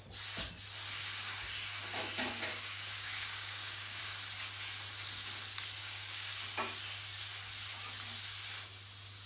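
Veterinary dental drill handpiece cutting through a small metal bell stuck on a cockatoo's tongue: a steady high whine over a loud hiss, starting about half a second in, the whine dipping in pitch now and then as it bites. Near the end the hiss eases while the whine carries on.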